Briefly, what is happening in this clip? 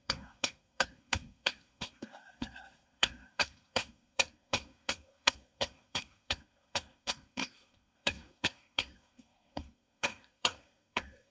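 Machete chopping the fibrous husk of a young green coconut, trimming it down to open it for drinking.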